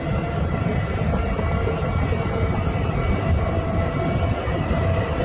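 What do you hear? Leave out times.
iLife Shinebot W450 robot mop running as it mops: a steady motor hum with a few thin, steady whining tones above it.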